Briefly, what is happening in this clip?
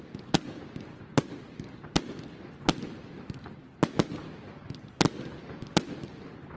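Evolution Fireworks Rambam box cake firing at night.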